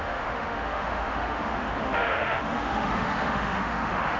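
Twin-engine widebody airliner's jet engines at takeoff thrust on the departure roll, a steady roar heard from beside the runway. A short burst of airband radio scanner hiss about two seconds in.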